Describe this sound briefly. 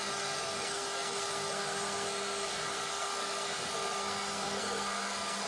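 CNC router spindle carving a wooden column held in a rotary axis, the bit cutting steadily: a loud, even whine over a constant hiss of cutting.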